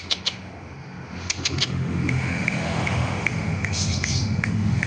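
Green junglefowl chicks peeping: short high notes repeated two to three times a second from about two seconds in. A few sharp taps come before them, and a low hum runs underneath.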